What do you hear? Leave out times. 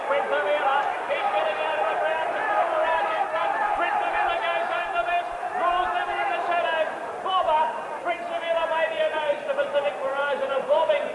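A man's fast, unbroken horse-race commentary, calling the field through the finish of the race.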